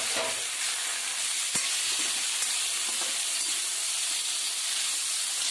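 Sliced chalta (elephant apple) frying in hot oil in a steel wok, sizzling steadily while a steel ladle stirs and scrapes the pieces around the pan. There is one sharp metallic tap about one and a half seconds in.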